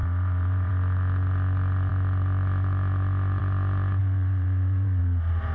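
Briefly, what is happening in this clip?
Formula Vee race car's air-cooled Volkswagen flat-four engine running hard at racing speed, with wind noise in the open cockpit.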